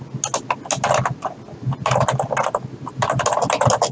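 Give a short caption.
Typing on a computer keyboard.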